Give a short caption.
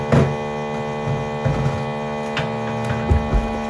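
Single-serve pod coffee maker brewing.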